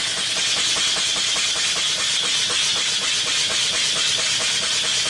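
Model live steam engine (1-3/4-inch bore, 2-inch stroke) running steadily: a continuous hiss with a fast, even clatter from its moving parts.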